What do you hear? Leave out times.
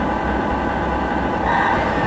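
RC Scania truck's sound unit playing a simulated diesel engine idling steadily.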